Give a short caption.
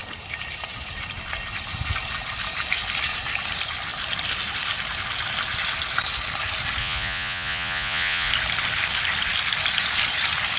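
Woodland birds singing, with a few sharp clicks.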